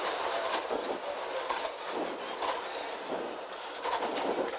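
Rally car heard from inside the cabin: engine, drivetrain and road noise as the car brakes and changes down from fifth gear to first for a tight turn, the noise dipping about halfway through and picking up again near the end.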